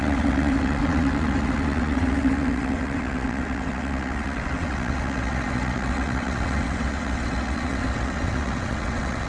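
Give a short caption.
Kubota M110 tractor's diesel engine running, with the front loader's bucket being worked.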